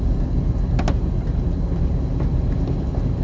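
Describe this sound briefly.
Cab interior of a four-wheel-drive vehicle crawling slowly over a dirt and rocky trail: a steady low engine and tyre rumble, with scattered clicks and jangling rattles from loose things in the cab as it bounces.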